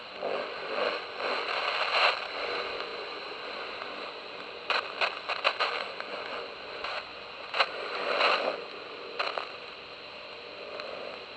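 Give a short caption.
Shortwave AM reception from an Icom IC-R20 handheld receiver's speaker: a steady band of jamming noise over a Cuban numbers station's frequency.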